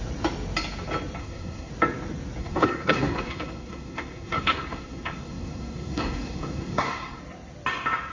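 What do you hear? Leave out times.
Metal tools clinking and clanking on the steel lower control arm and its bolts of a Mazda CX-5 as a wrench and bar work the bolts loose, in irregular bunches of sharp, ringing clicks with quieter gaps between.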